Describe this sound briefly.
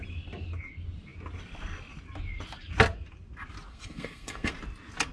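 Scattered clicks and knocks of a metal air cleaner housing and its rubber hoses being worked loose and lifted off a 1979 Dodge D50's carburetor.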